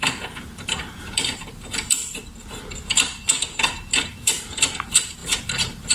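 Repeated sharp metallic clicks, two to three a second and slightly irregular, as the motorcycle horn's mounting bolt is worked back into place.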